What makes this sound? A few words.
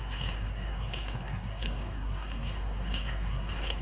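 knife cutting onion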